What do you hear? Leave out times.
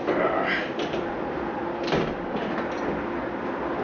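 Heavy sheet-metal solar inverter being lifted by hand onto wall-mounted unistrut channel. Its case knocks and scrapes against the metal strut and wall in a handful of separate clunks.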